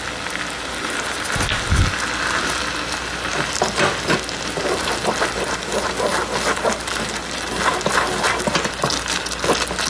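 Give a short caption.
Mushrooms and liquid sizzling and simmering in a miniature aluminium wok over a small gas flame.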